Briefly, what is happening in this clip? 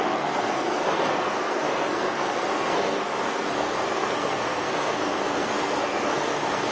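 Steady, loud factory din, an even roar with a few faint humming tones and no distinct hammer blows.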